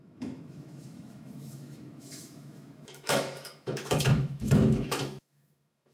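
Door with a stainless lever handle and thumb-turn lock being worked. There is a sharp clunk about three seconds in, then a second or so of rattling clunks that cuts off suddenly.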